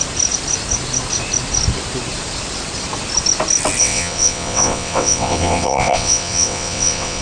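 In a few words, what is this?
insect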